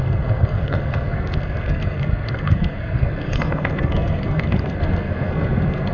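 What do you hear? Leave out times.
Steady rumble of tyres rolling over asphalt, with wind on the microphone and scattered rattles and clicks from the moving ride.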